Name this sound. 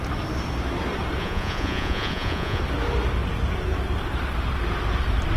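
train horn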